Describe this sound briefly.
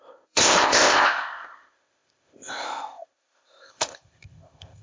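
Suppressed Glock 19 9mm pistol firing.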